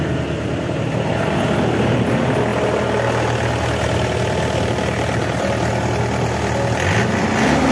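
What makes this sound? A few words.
combine harvester engine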